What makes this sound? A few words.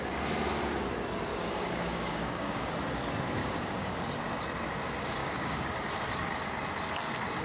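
bus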